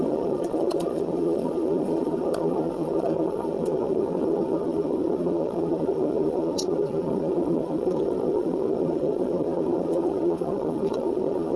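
Steady rushing of a car's air-conditioning fan, with scattered soft clicks and crinkles from eating: chewing, a foil-lined foam takeout tray being handled, and a sip from a plastic water bottle about five and a half seconds in.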